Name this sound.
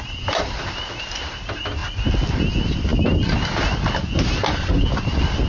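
rifle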